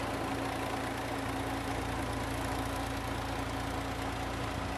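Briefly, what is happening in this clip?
Diesel tractor engine running at a steady speed under load, turning its PTO shaft to drive two tubewell pumps through large pulleys and flat belts, with a constant steady hum.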